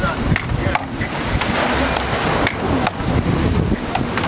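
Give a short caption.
A heavy knife chopping through a whole mahi mahi on a wooden cutting table.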